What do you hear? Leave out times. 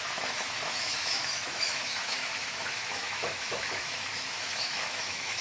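A pot of bamboo shoots and vegetables at a rolling boil under a glass lid.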